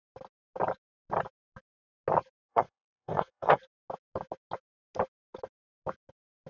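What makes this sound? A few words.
computer mouse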